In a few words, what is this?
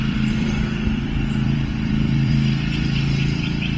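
lawn mower engine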